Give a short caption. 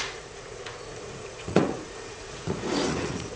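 Handling noises from a camcorder and its fiber-optic adapter being worked on with a small screwdriver and moved around: a few sharp clicks of hard plastic and metal.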